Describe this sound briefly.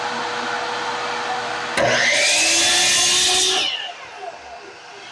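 A shop vacuum runs steadily.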